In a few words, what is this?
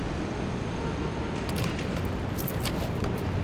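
car door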